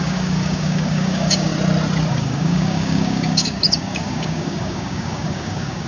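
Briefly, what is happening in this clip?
Steady low hum of an idling vehicle engine.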